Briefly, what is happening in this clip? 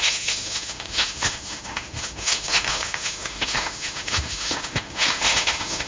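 Cardboard perfume box being opened by hand: its flaps and sides scrape and rustle in a string of short, irregular scratches.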